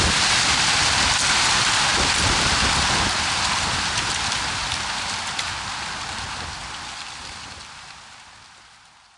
Canton Park, Baltimore, MD, USA - Leaf in the Wind
Recorded with a Zoom H4n.